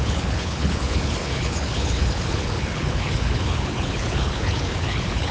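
Outdoor ambience: a steady low rumble with faint bird chirps.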